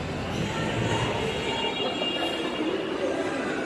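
Mall carousel running: a steady mechanical rumble from the turning platform, with a thin high squeal in the middle.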